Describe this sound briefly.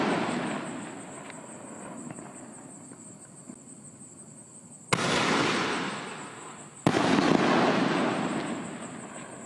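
Reloadable consumer firework shells fired from mortar tubes.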